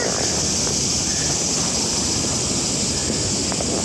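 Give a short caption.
Steady high-pitched drone of a summer cicada chorus.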